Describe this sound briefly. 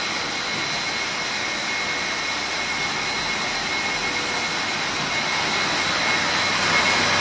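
Core-filled snack extrusion line running: a steady mechanical hiss from the extruder and its drive motor.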